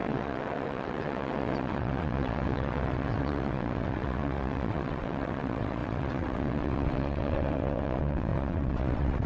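Jet engines of a large twin-engine airliner climbing out just after takeoff: a steady low rumble that grows louder over the last few seconds.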